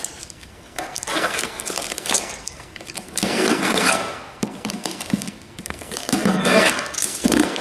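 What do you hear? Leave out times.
Cardboard box being opened by hand: packing tape torn and flaps pulled back, with irregular scraping, rustling and sharp clicks of cardboard.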